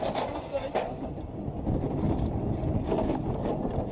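Amusement ride moving at height, with wind rushing over the onboard microphone: a rumbling noise that grows stronger about one and a half seconds in as the ride picks up its swing.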